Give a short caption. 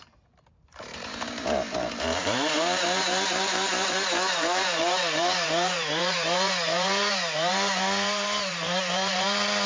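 Old Husqvarna two-stroke chainsaw running at high revs while sawing into a big tree trunk, its pitch repeatedly dipping and recovering as it bogs in the cut. The chain is dull, so the saw labours through the wood.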